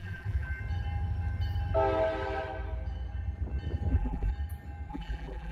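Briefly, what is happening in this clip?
CSX diesel freight locomotives approaching a grade crossing, the horn sounding the crossing signal of long, long, short, long blasts over the low rumble of the diesel engines, while the crossing bell rings steadily.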